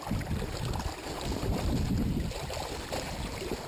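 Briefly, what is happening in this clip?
Wind buffeting the microphone in low, uneven rumbling gusts.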